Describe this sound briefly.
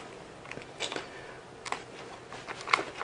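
A clear plastic blister tray being handled, giving a few faint, scattered crinkles and ticks against near silence.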